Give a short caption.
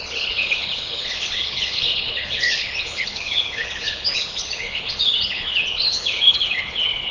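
A chorus of many birds chirping and singing at once, with quick high chirps, trills and rising and falling calls.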